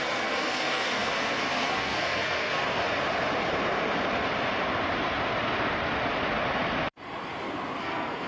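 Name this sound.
jet engine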